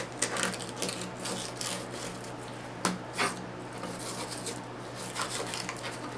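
Fillet knife sawing through a yellow perch's rib bones and scraping on a plastic cutting board: a string of short rasping strokes, with a few sharper knocks about two and a half seconds in and again near the end.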